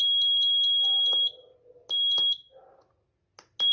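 Piezo buzzer of an Arduino bell timer giving a steady high-pitched beep that cuts off about one and a half seconds in. Two short beeps follow as the setting push buttons are pressed, with a few faint clicks between them.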